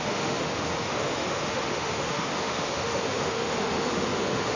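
Floodwater rushing down a street in a fast, steady torrent, an even, unbroken sound of moving water.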